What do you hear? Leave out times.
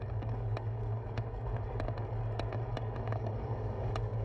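Bicycle riding along a paved path, picked up by a handlebar-mounted GoPro: a steady low rumble of tyres rolling on asphalt and wind, with scattered clicks and knocks as the bike goes over bumps.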